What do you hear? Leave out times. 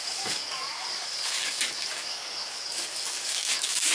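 Scattered small snaps and clicks of dry twigs being laid into a wood-fired mud stove and catching alight.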